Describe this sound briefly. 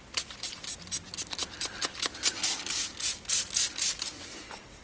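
An eraser scrubbed back and forth against the inside of a plastic airbox to clean it.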